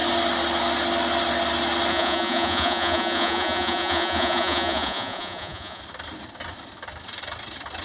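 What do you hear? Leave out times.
Combine harvester engine running steadily at speed.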